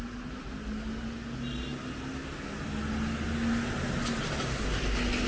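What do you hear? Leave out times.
Double-decker bus pulling past at close range.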